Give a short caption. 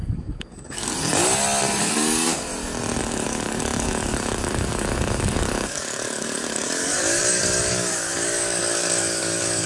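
Toyan FS-S100 single-cylinder four-stroke nitro model engine running while driving a small water pump. It revs unevenly.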